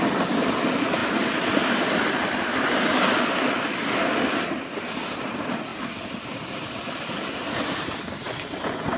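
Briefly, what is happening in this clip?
Wind rushing over the microphone mixed with skis hissing and scraping over groomed snow while moving down the slope, the noise swelling and easing.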